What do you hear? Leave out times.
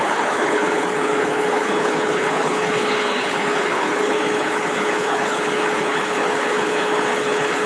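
Hoover WindTunnel vacuum cleaner running steadily: an even rush of air with a constant motor hum, swelling slightly now and then.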